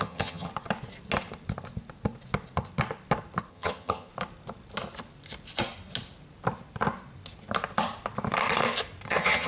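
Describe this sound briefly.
Fingers scratching and crinkling a plastic liquid soap refill pouch: a dense run of irregular crackly scratches.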